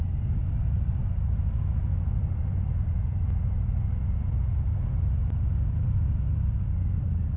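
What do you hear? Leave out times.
Motorcycle engine running at road speed, heard from a camera mounted on the bike.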